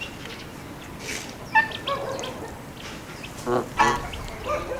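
Farmyard poultry calling: several short honking calls, the loudest about two seconds in and again about four seconds in.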